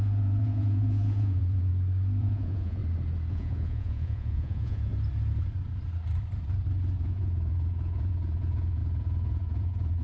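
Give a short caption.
Off-road vehicle's engine pulling through mud on throttle, the revs rising and falling in several surges with a steadier low drone between them.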